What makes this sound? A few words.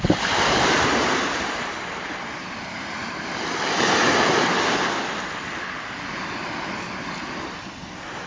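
waves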